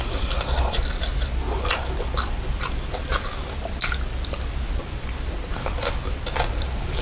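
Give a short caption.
Close-up chewing and crunching of a hand-eaten meal of rice, salted fish and raw vegetables such as Chinese cabbage, with scattered sharp crunches and mouth clicks between softer chewing.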